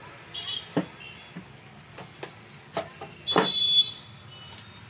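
Knocks and metallic clinks as the cut-off saw's removed armature and other metal parts are handled and set down on a workbench. The loudest is a ringing clank about three and a half seconds in. A steady low hum runs underneath.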